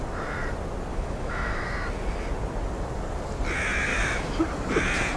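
Crow cawing four times, harsh calls with gaps between them, the last two louder, over a low steady background noise.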